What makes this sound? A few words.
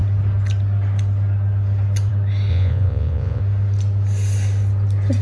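hum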